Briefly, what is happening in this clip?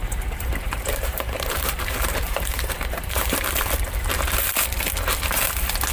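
Plastic parcel wrapping and packing tape crinkling and tearing as the package is cut with scissors and pulled open by hand, in irregular crackles.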